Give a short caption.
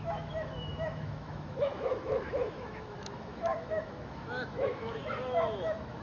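A dog whining and yipping over and over in short cries, over a murmur of voices.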